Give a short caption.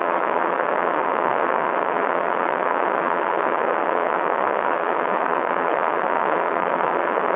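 Shallow, rocky river rushing and splashing over stones in white-water riffles, a steady rush of water that doesn't change.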